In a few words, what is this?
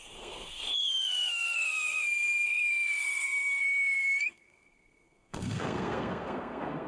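firework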